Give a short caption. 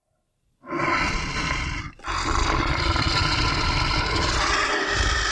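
Bear growling and roaring.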